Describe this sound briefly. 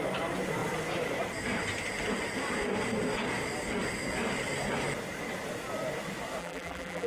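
Narrow-gauge steam locomotive standing in steam with its boiler at working pressure, hissing steadily.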